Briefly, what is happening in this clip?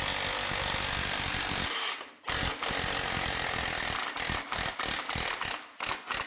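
Cordless impact wrench hammering, driving an internal coil-spring compressor inside a car's front coil spring.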